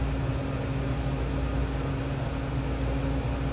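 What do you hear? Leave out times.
2015 MEI hydraulic elevator riding up, with a steady low hum from the car and its pump.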